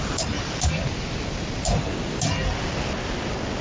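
Computer mouse clicking four times, short sharp clicks unevenly spaced, two close together in the first second and two more around two seconds in.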